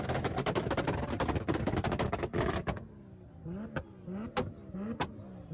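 Turbocharged 2JZ straight-six in a MK4 Toyota Supra on an anti-lag tune, exhaust popping and banging. For the first three seconds the pops come in a rapid crackling volley. After that the engine blips up in short revs, each cut off by a single loud bang, about one and a half bangs a second.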